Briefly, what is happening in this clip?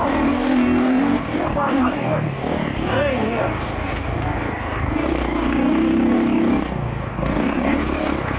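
Dirt bike engine running hard on a motocross track, heard from a camera mounted on the bike, its pitch rising and falling again and again as the throttle opens and closes.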